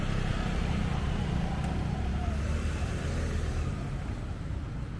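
Street traffic: a motor vehicle running close by, over a steady low rumble.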